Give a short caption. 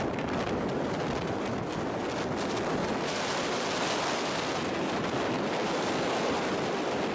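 Wind buffeting the microphone, a loud steady rushing with no pauses.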